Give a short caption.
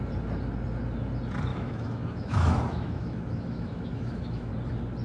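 Horses being ridden around an indoor arena, faint hoofbeats on the footing over a steady low hum.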